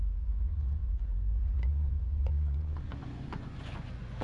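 Toyota Land Cruiser's engine running with a steady low rumble, heard from inside the cabin while the truck is being winched up a rocky slope. About three seconds in the sound drops to a quieter, rougher outdoor rumble with scattered clicks and knocks.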